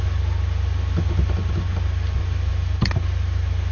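A single sharp computer mouse click about three seconds in, with a few faint light clicks before it, over a steady low electrical hum.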